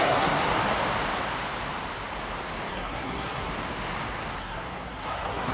枋山鄉中山路三段, Fangshan Township - Late night seaside
Late night seaside, traffic sound, Sound of the waves
Zoom H2n MS+XY